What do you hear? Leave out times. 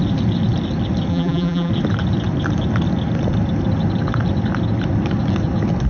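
Striped skunk and baby raccoon eating food off gravel ground: scattered small crunches and clicks over a steady faint background hiss.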